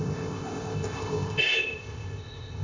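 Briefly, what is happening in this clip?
Road traffic: a steady low engine rumble from passing vehicles.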